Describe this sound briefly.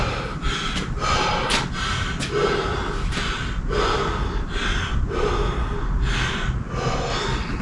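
A man panting hard, winded after a set of kettlebell swings.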